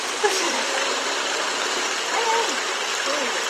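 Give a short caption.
Steady rushing of running water, with faint voices murmuring in the background.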